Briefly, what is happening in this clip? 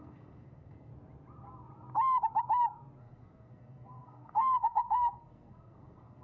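Zebra dove (perkutut) cooing.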